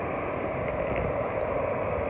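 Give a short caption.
Steady rushing of a river running high after floods, with a couple of faint scuffs of footsteps on the dirt slope.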